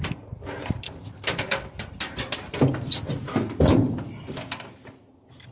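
Irregular clicks, knocks and rattles of a fuel pump and sending unit assembly being handled at the fuel tank opening, with one heavier knock about four seconds in.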